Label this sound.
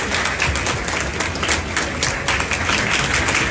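applause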